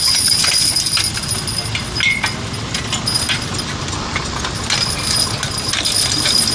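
Metal harness hardware and the iron of a horse-drawn riding sulky plow clinking and jingling irregularly as the draft-horse team pulls it through the soil, over a low steady rumble.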